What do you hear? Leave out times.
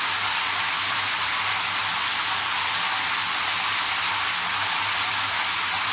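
Handheld shower head spraying into a partly filled bathtub: a steady hiss of water splashing onto the bath water as the tub fills.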